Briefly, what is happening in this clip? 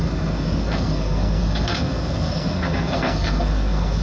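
JCB backhoe loader's diesel engine running steadily under load while the backhoe digs, with short sharp knocks now and then as the bucket and arm work the rocky soil.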